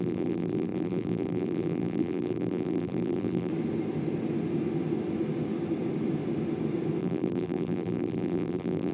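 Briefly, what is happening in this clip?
Jet airliner's engines running at idle, heard from inside the passenger cabin as a steady, unchanging low hum.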